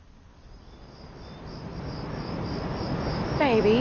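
Crickets chirping in a steady, even pulse, fading in out of near silence after about half a second. A voice sounds briefly near the end.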